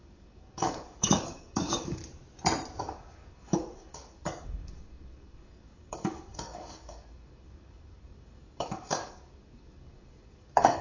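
A steel spoon and ladle clink and scrape against stainless steel tins and bowls while ragi flour is scooped out. About a dozen irregular metal clinks, with quiet gaps between them.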